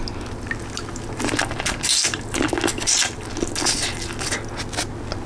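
Close-up eating sounds: wet smacking and small crackling clicks of chewing and handling food, with two louder, hissy smacks about two and three seconds in.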